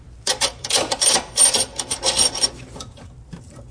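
Stiff insulated wires of a power cable scraping and clicking against a metal cable clamp and the steel breaker-panel box as they are pushed in through a knockout. An irregular run of clicks and rustles starts about half a second in and dies away before three seconds.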